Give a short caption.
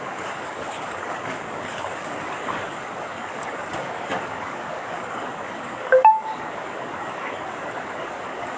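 Floodwater rushing along a street, a steady noisy wash of flowing water.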